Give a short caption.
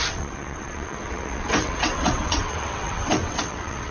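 A 52-inch Hampton Bay Cameron II Plus ceiling fan with a 188mm spinner motor running, giving a steady whir of motor and blades under a thin, steady high whine.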